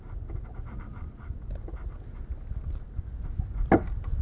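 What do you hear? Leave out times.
Wind rumbling on the microphone of a kayak-mounted camera, with a few sharp knocks and thumps from handling on the kayak.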